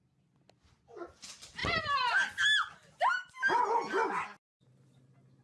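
A burst of loud, high-pitched yelping cries, sliding up and down in pitch for about three seconds, that stops suddenly; after a short break a low steady hum of a car interior is heard.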